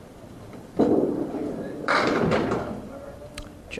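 A thrown candlepin bowling ball lands on the wooden lane about a second in and rolls. About a second later it hits the pins with a sharp crack, the loudest sound, followed by a short clatter of falling wooden pins. The ball misses the pin it was aimed at, leaving several pins standing.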